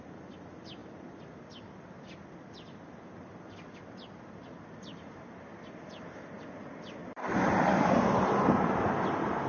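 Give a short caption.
A bird calling over and over with short, high, falling chirps above a low traffic rumble that fades away.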